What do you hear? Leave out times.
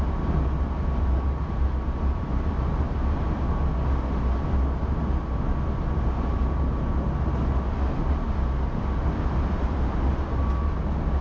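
Steady low rumble of an NS ICM electric multiple-unit train running along the track, heard from inside the driver's cab. A faint, steady high tone comes in and out over it.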